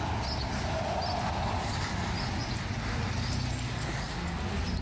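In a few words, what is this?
footsteps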